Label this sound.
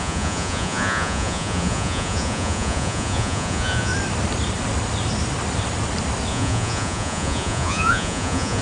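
kitten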